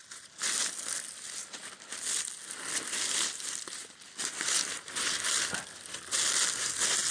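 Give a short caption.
Footsteps through dry fallen leaves.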